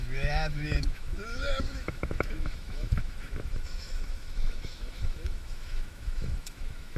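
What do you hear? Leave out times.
Indistinct voices over a steady low wind rumble on the camera microphone, with a few sharp clicks.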